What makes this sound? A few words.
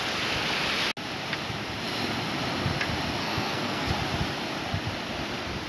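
ocean waves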